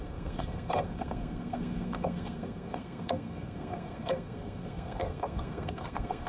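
Wrench clicking as it works loose an 8 mm bolt on a motorcycle's front sprocket cover: sharp, separate ticks roughly once a second, irregularly spaced.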